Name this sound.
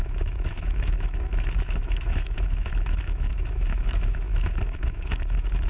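mobility scooter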